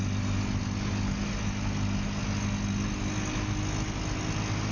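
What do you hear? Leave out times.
A motorcycle engine fitted in a small van, running under way and heard from inside the cabin together with road noise.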